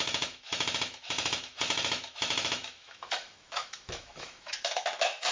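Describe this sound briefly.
G&P M4A1 airsoft electric rifle firing repeated bursts of rapid, sharp clacking shots, with short pauses between the strings, running on a low battery.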